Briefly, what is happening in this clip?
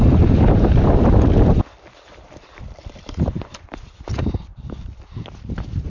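Wind buffeting the microphone and tyres rolling over a dirt trail as a Transition Sentinel 29er mountain bike descends.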